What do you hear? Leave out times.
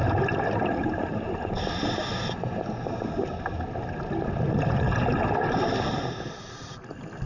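Scuba diver breathing through a regulator underwater.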